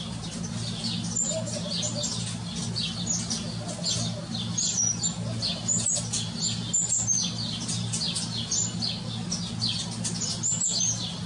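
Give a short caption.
Flock of house sparrows chirping.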